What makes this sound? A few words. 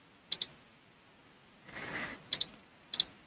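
computer mouse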